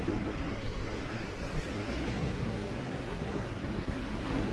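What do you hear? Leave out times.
Rough sea surf washing and breaking in a continuous rush.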